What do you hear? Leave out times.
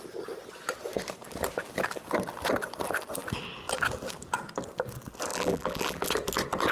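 Metal spoon clinking and scraping against a metal bowl while scooping out sticky marshmallow cream.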